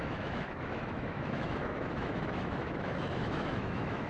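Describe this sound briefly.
Steady wind rushing over the microphone of a camera on a moving bicycle, mixed with road traffic noise from the lanes alongside.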